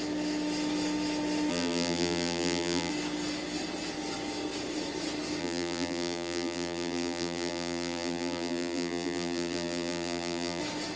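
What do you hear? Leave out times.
Belt-driven, hopper-fed machine and its electric motor running steadily: a constant hum with a whirring noise over it.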